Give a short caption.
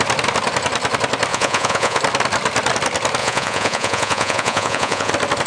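Several single-cylinder two-stroke hot-bulb tractor engines, Lanz Bulldog and similar, running together under load as they pull through mud. Their exhaust beats make a fast, steady popping chug.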